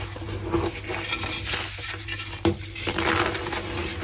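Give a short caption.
Pink gym chalk crunching and crumbling close to the microphone: irregular sharp cracks, sometimes several in quick succession, with gritty crumbling between them.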